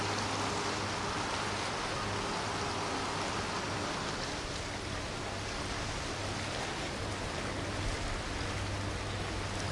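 Motorboat engine running with a steady low hum, over constant wind and water noise.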